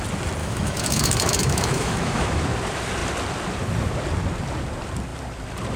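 Wind buffeting the microphone over sea waves washing against the rocks, with a brief hiss about half a second in.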